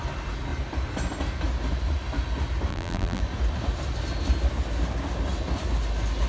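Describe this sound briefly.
Freight cars rolling past close by.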